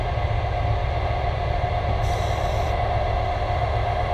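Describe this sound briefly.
Underwater ambient noise around a ship's propeller: a steady low rumble with a constant hum.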